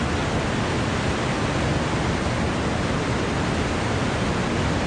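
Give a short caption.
Steady rush of white water: a fast river pouring over boulders and small cascades in rapids.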